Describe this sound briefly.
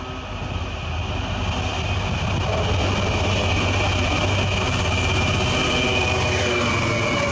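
Freight train passing: the locomotive's low drone and whine build up.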